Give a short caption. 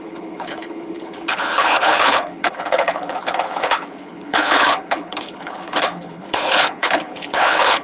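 Sheet-metal parts and hand tools handled against a large tin can and a steel work table: irregular knocks, clinks and scrapes, with several longer scrapes spread through, over a steady low hum.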